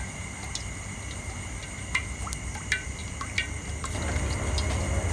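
Vegetable oil pouring in a thin stream from a plastic bottle into a wok of oil, getting louder about four seconds in. Short chirps repeat in the background.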